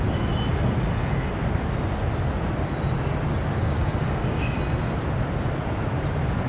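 Steady outdoor background noise with a heavy low rumble, typical of distant city traffic and wind on the microphone, with a few faint, short high-pitched chirps.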